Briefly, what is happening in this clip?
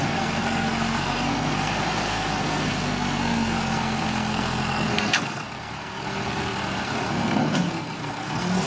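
Case 580L backhoe's Case 4-390 four-cylinder diesel engine running, its speed shifting several times.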